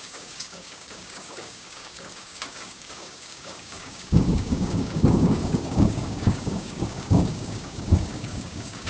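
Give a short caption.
Thunderstorm: light rain hissing steadily.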